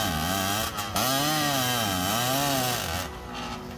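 Two-stroke race chainsaw with a tuned expansion pipe, at full throttle cutting through a log, its pitch sagging under load and rising again several times, with a brief let-off about a second in. Near the end it drops to a lower, steady idle as the saw comes out of the cut.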